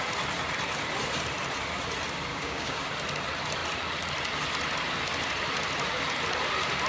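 Long model freight train rolling past on its track: a steady rattling rush of many small wheels, scattered with fine clicks.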